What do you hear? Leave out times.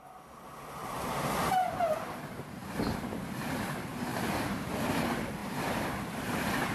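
Trains passing through a station.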